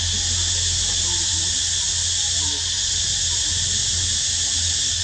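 Steady, high-pitched insect chorus droning without a break, with a low steady hum underneath.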